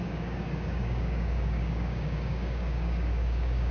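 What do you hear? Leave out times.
A Miami-Dade Metrorail train running, heard from inside the passenger car.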